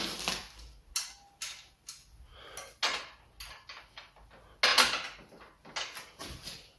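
Irregular clicks, knocks and rustling from hands working the control cables and plastic fittings on a lawn mower's handlebar. The loudest knock comes about four and a half seconds in.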